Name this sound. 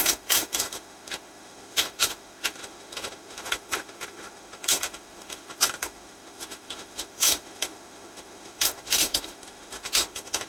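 plastic toy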